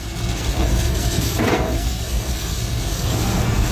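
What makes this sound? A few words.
truck engine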